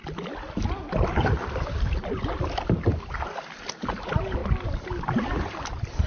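Kayak paddle strokes: the blades dipping and splashing in calm river water, with water dripping off them, and wind rumbling on the microphone.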